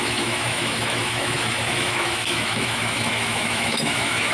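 A few faint, sparse metallic clicks of small steel parts being handled and fitted into a 1911 pistol frame, over a steady low hum.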